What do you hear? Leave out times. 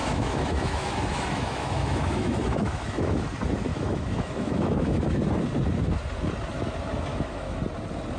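Dump truck unloading.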